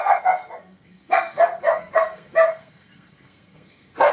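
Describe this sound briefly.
Pug barking in three runs of short, quick barks.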